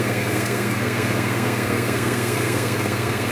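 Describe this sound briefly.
Steady low machine hum with an even, unchanging drone and a few faint ticks.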